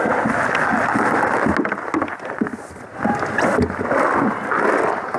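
Paintball game at close quarters: a few sharp pops of paintball shots, the clearest about two seconds in, over rustling and knocking against a plastic barricade.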